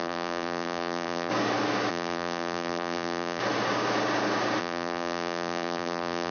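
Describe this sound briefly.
Milling machine running steadily, a constant motor whir and hum with no change in level.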